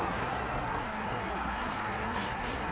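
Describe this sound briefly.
Steady traffic noise from a multi-lane freeway: the continuous rush of tyres and engines from many cars passing below, with a single car going by close on the road at times.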